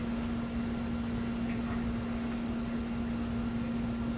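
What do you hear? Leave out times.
Steady electrical hum at a single pitch over a faint hiss: the background noise of a courtroom video recording.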